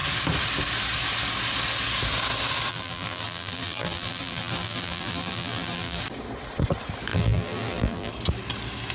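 Chopped onions, tomatoes and spices sizzling in hot oil in a frying pan, a steady hiss. About two-thirds of the way through the sizzle drops off suddenly, and several sharp knocks and scrapes follow as a wooden spatula stirs against the pan.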